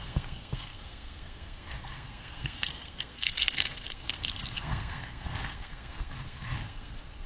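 Rustling of a nylon backpack being rummaged, with a plastic bait packet crinkling and scattered light clicks of handled gear; the crinkling is loudest about three seconds in.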